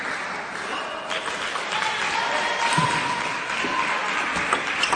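Applause and cheering in a sports hall dying down, then the sharp clicks of a plastic table tennis ball striking paddles and table as a point begins near the end.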